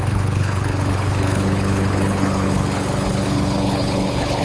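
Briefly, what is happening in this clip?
Hayter Harrier 41 petrol rotary lawn mower engine running while being pushed across a lawn.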